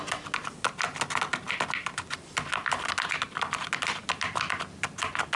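Handmade paper pop-it fidget toy being pressed, its folded paper bubbles giving a quick, irregular run of sharp little clicks that stops near the end.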